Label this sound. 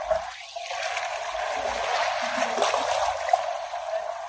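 river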